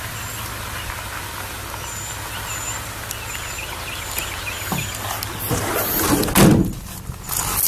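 Pickup tailgate on a 2007 Ford F-150 slammed shut: one loud metal bang about six seconds in, with a short ring after it and a few lighter knocks. Under it is a faint steady outdoor background with a few faint high chirps.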